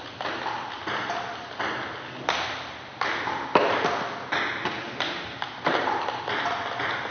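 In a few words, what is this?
table tennis ball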